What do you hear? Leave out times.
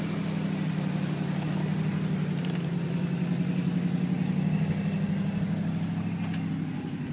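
Off-road vehicle engines, a Ford pickup and a lifted Jeep Wrangler, running at low revs as they crawl over a steep, rocky dirt trail.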